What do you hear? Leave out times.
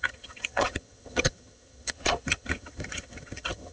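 Handling noise from a clear plastic box and small white plastic wire connectors being fitted by hand: scattered scratches, scrapes and taps of plastic, with several sharper clicks.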